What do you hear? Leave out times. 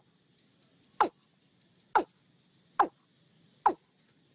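Watercock calls.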